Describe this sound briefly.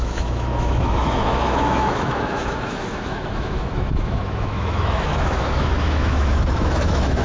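Road traffic.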